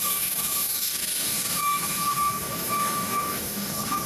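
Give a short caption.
Narrow gauge steam train running, with a low rumble and a thin, steady high-pitched squeal throughout.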